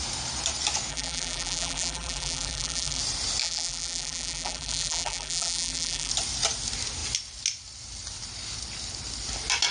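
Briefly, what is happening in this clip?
Chicken skewers and patties sizzling over a charcoal grill, with scattered sharp pops and clicks.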